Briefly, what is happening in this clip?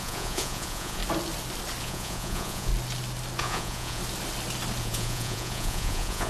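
Slices of bread brushed with butter and olive oil sizzling on a hot gas grill's grates.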